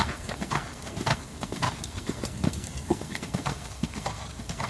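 Thoroughbred mare's hoofbeats on arena sand as she canters under a rider: faint, regular thuds, about two strides a second.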